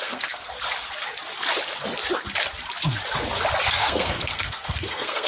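A wet fishing net being hauled by hand into an outrigger boat, with seawater splashing and dripping off the mesh in irregular spatters.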